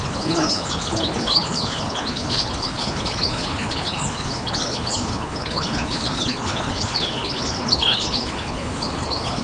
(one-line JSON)
{"title": "Birdcage Walk, Clifton, Bristol, UK - Birds in Birdcage Walk", "date": "2015-02-11 15:53:00", "description": "Birds and people in Birdcage Walk\n(zoom H4n)", "latitude": "51.45", "longitude": "-2.61", "altitude": "76", "timezone": "Europe/London"}